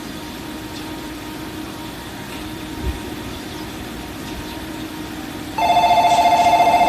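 Platform departure bell: an electric bell trilling loudly for just under two seconds near the end, the signal that the stopped train is about to leave. A steady low hum lies under it.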